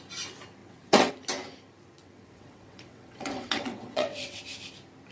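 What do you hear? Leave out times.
Metal kitchenware clinking and scraping: a kadai and spatula knocking against a steel plate a dozen or so times as dry-roasted dried shrimp are scraped and tipped out.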